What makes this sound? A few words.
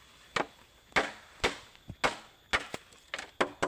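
machete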